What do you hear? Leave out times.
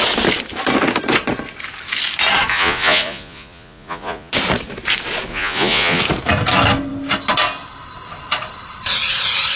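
A burger patty frying in a steel wok on a portable gas camp stove.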